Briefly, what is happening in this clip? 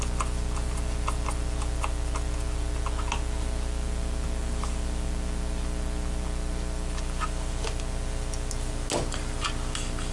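Irregular small clicks and ticks of a precision screwdriver turning screws into a DJI Mini SE drone's plastic body, with a few louder knocks.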